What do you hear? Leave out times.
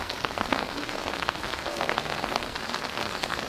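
Steady patter of rain falling on a surface close to the microphone, with many small drop ticks and faint distant voices.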